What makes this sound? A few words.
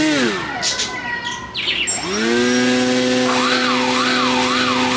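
electric motor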